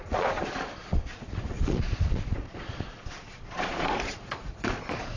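Cardboard packaging rustling and scraping, with scattered knocks and thuds, as cardboard packing is pulled out of a box and a string trimmer is lifted out.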